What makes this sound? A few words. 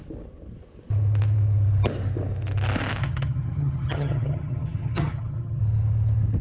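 fireworks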